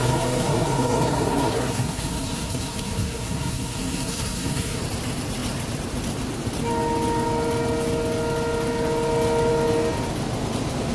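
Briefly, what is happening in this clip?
An approaching train's horn sounding two long blasts.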